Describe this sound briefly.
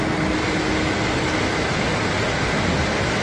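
Muddy floodwater rushing through streets and channels: a loud, steady rush of water.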